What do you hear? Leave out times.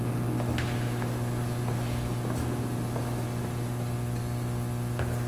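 Steady low electrical mains hum in the audio feed, with a few faint, scattered clicks and taps.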